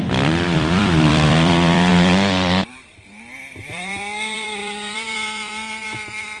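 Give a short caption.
Motocross bikes racing past on a sand track.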